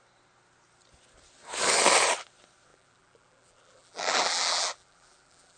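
A woman sneezing twice, about two seconds apart; the first sneeze is the louder.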